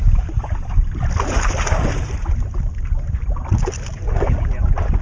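Wind buffeting the microphone with a steady low rumble, and bursts of water splashing about every two seconds.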